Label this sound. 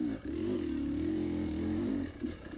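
motorcycle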